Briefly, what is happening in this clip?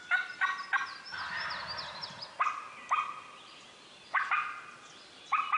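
Wild turkeys calling in repeated bouts.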